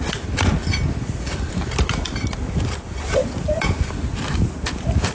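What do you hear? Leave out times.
Donkey hoof horn being pared with a large flat shovel-style hoof knife pushed down through the hoof onto a wooden stool.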